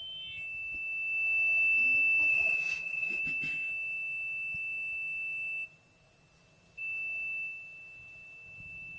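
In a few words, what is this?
audio feedback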